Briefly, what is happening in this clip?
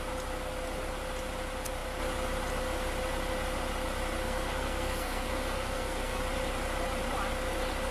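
Concrete boom pump truck running steadily at work: a deep diesel engine drone with a constant high hum over it.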